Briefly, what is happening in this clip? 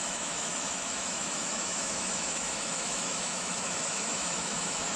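Drying blowers of a Robowash 180 Eco Smart touchless car-wash gantry running: a loud, steady rush of air with a high whine on top.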